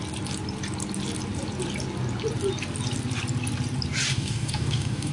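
Hand-cranked stainless-steel spiral potato cutter being turned, its blade cutting into a skewered potato with scattered small clicks and scrapes, one a little louder about four seconds in. A steady low hum runs underneath.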